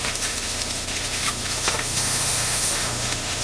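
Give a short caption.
Paper sheets being handled: faint crackling and rustling with scattered sharp clicks, over a steady low hum.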